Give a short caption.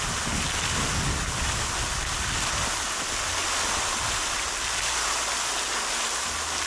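Fountain jets of the Grand Cascade splashing, a steady rushing of falling water.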